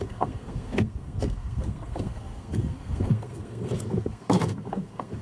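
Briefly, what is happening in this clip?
Irregular knocks and clunks from gear being handled in a small boat on the river, over a low rumble of wind on the microphone.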